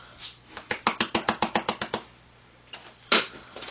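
Paprika shaken from a plastic spice shaker jar: a quick run of light rattling taps, about eight a second for a second and a half, then a single sharp knock about three seconds in.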